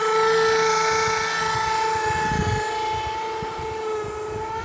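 A loud, steady pitched tone with many overtones, like a long horn blast, held unbroken until it bends up slightly and cuts off near the end.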